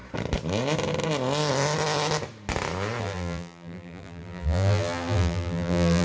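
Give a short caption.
Rally cars at full stage pace, their engines revving hard and falling in pitch over and over as they shift gears. A Renault Clio rally car passes first.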